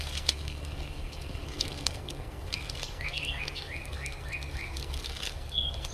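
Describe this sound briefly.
A songbird singing a phrase of quick, short notes that it repeats several times, over a faint steady low hum.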